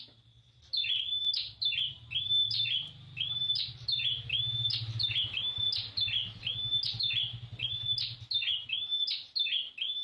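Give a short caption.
Prenjak wulung, a prinia, calling over and over.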